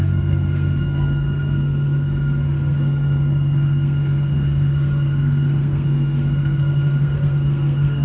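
Boeing 737 jet engines idling as the airliner taxis in, heard inside the cabin: a steady low hum with a thin high whine over it. The deepest part of the hum drops away about half a second in.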